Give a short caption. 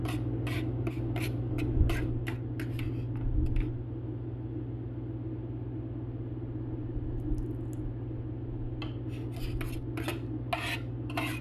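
Two metal spatulas tapping and scraping on a steel cold plate, chopping and spreading freezing beer into rolled ice cream.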